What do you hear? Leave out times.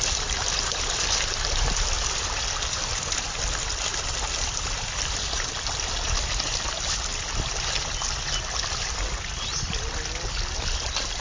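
Dense crackle of splashing water from a crowd of fish churning and jostling at the surface of a pond for feed.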